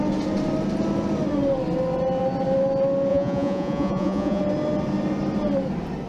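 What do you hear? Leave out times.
MAN NG 273 LPG articulated bus with Voith automatic transmission, heard from inside, pulling away.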